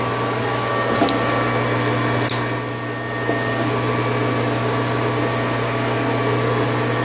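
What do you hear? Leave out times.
A steady low electrical hum with several steady overtones, as from machinery left running.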